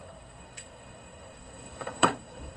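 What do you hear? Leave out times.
Steel sockets clinking as a socket is picked out to fit a propeller's castle nut. There are a few separate metallic clinks.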